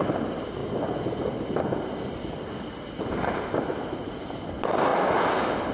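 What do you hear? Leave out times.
Neighbourhood fireworks being let off: repeated bangs and pops.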